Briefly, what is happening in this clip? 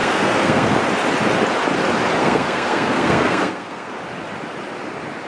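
White water rushing through a river dam's open gates and churning below them, a loud steady rush.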